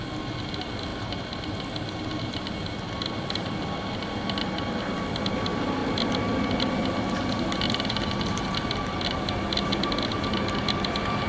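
Jet airliner's twin engines at takeoff thrust, heard from beside the runway during the takeoff roll and climb-out: a rushing roar that slowly grows louder, with a steady high whine from the engines.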